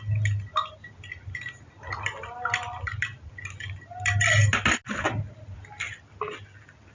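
Scattered small clicks and ticks with a few short, faint squeaks from a newborn baby monkey squirming on a towel; the loudest moment is a rustle with a brief falling squeak and a sharp click about halfway through.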